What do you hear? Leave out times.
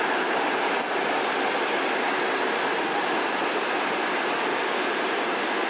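Passenger train behind an EP2K electric locomotive rolling past along the platform: a steady rumble and hiss of steel wheels on the rails as the coaches go by.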